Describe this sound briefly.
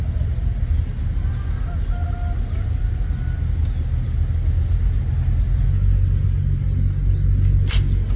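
Insects, crickets or cicadas, keeping up a steady high-pitched drone over a low rumble.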